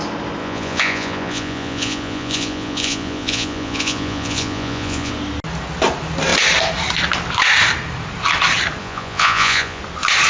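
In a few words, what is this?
knife chopping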